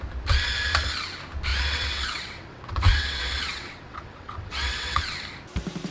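Electric screwdriver whirring in four short bursts, each spinning up, holding and winding down, as it backs screws out of a laptop; the footage is sped up, so the bursts are quick and high.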